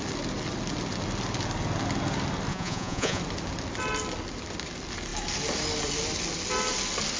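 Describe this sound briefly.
A wooden spatula stirring and scraping a thick semolina-and-mashed-potato mixture in a non-stick pan over medium heat.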